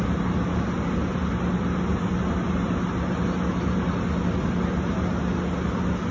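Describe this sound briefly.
MARC commuter train of bilevel passenger cars rolling past close by, a steady rumble with a constant low engine hum.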